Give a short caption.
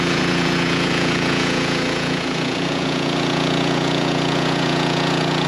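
Kohler gasoline engine of a portable band sawmill running steadily under load while the band blade saws a slab off a spruce log.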